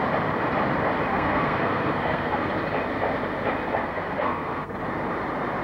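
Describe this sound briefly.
Loaded coal hopper wagons of a freight train rolling past on curved track: a steady rumble with regular clicks of wheels over rail joints.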